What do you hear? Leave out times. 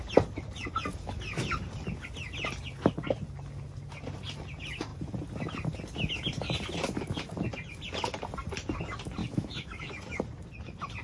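A flock of white broiler chickens calling continuously, with many short high clucks and chirps overlapping.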